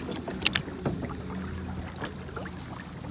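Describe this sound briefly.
Plastic sit-on-top kayak on the water: water lapping and handling noise.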